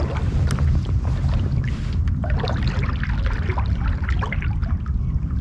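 A paddle dipping into calm floodwater, with small irregular splashes and drips of water running off the blade, over a low steady rumble.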